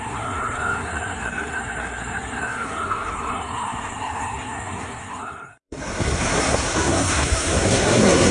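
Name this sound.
floodwater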